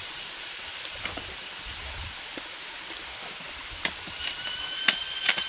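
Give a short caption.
Forest ambience: a steady high-pitched insect buzz over a campfire that gives a few sharp cracks.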